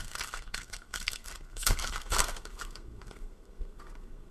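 Panini Prizm baseball cards being flicked and slid one behind another in the hands: a run of quick, irregular light clicks and rustles, busiest a little after one and a half seconds in.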